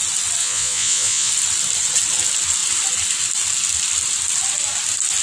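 Pan of onions and tempering frying on the gas stove, a steady sizzling hiss, as crumbled boiled raw plantain is dropped in.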